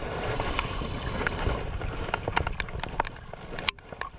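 A small fishing boat drifting at sea: water slapping and lapping against the hull over a steady low rumble, with scattered irregular knocks and clicks.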